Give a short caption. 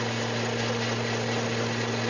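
Horizontal metal-cutting band saw running and cutting through a metal tube: a steady motor hum under the rasp of the blade in the metal.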